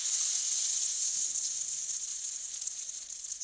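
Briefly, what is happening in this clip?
Malpua batter deep-frying in hot oil in an iron kadai.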